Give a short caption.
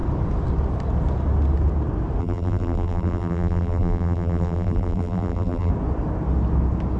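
Wind buffeting the camera microphone: a loud, low rumble that swells and eases in gusts.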